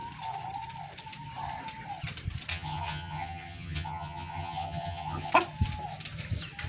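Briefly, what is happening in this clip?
Hens calling in a near-continuous run of short, wavering notes.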